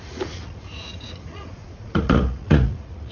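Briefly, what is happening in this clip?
Handling noises: a series of knocks and clicks from objects being set down or fitted together.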